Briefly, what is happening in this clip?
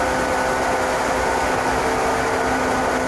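Inside a Meitetsu express train running at speed.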